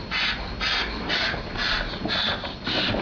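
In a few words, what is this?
cockatoo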